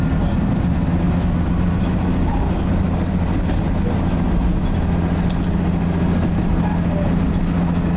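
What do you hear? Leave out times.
Steady running drone of a diesel railcar, heard from inside the passenger cabin: a low engine hum over the even rumble of wheels on the rails, holding constant while the train travels.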